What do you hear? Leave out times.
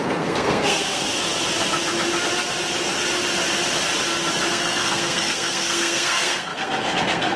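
Circular sawmill running, belt-driven from a traction engine: the blade, drive and log carriage make a loud, steady mechanical clatter.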